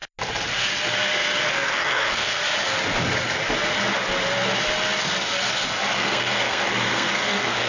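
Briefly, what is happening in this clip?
HO-scale model train running on its track: a steady whirring rush of the small motor and wheels, with a faint wavering whine.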